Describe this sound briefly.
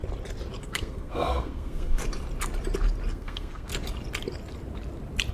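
Eating jjamppong noodles close to a microphone.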